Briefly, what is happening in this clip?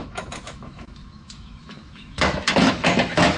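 3/8-inch-drive socket ratchet with an 8 mm socket clicking as it is worked back and forth, undoing the bolts of a pop-up headlight assembly.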